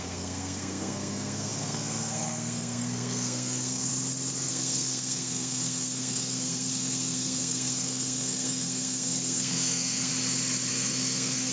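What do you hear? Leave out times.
Light single-engine propeller aircraft's piston engine heard from inside the cockpit, running steadily at low power.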